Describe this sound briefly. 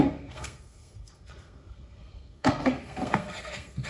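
Plastic lawn mower top cover and fuel tank knocking and rubbing together as the tank is pushed into place in the cover, in two bursts of clatter.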